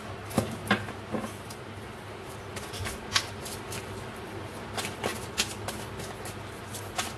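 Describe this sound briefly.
A deck of tarot cards being shuffled by hand.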